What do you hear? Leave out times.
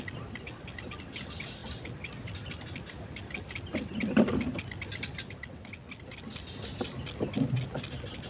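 Striated heron chicks in the nest giving rapid ticking begging calls, with scattered soft knocks and rustles of nest twigs as the adult heron shifts over them.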